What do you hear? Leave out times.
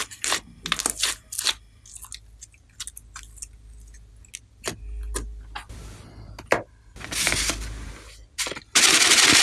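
Close-up handling of slime and a rubber long balloon.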